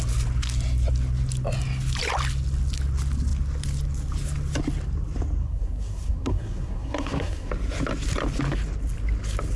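Irregular water splashes and sloshing, loudest in a cluster about two-thirds of the way through, over a steady low rumble.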